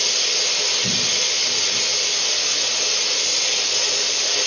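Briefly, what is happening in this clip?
Husqvarna 110V electric power cutter with a large blade cutting into a concrete wall, running steadily at full speed under load.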